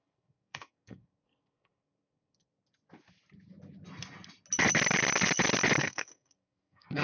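A pair of dice shaken and rolled: a loud, dense clattering rattle lasting about a second and a half, starting about four and a half seconds in, after a soft rustle of handling. Two faint single clicks come about half a second in.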